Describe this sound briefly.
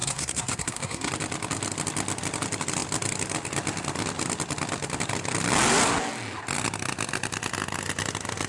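Supercharged nitro-burning funny car engine running steadily at low speed.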